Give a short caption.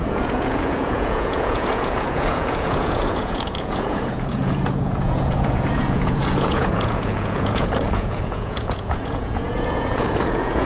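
Riding noise from a Varla Pegasus electric scooter at speed: wind rushing over the microphone along with tyre and deck rumble.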